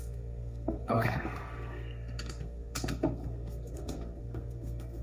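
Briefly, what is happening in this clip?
Scattered light clicks and taps from a plastic twist-lock power connector and its wires being handled and worked, over a steady low hum.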